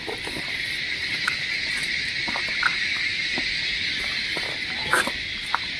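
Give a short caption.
A knife cutting cashews, almonds and dried dates against a plastic bowl and a wooden board, heard as scattered irregular clicks and taps. Behind them, a steady high chorus of insects.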